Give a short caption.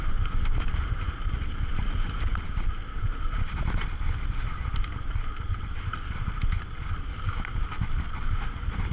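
Mountain bike ridden down a rough dirt trail, heard from a handlebar-mounted camera: wind buffeting the microphone over a steady low rumble from the tyres, with frequent knocks and rattles as the bike hits bumps.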